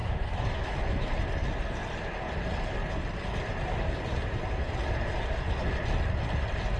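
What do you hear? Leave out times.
Steady rush of wind on the microphone and city traffic noise, heard while riding a bicycle through traffic.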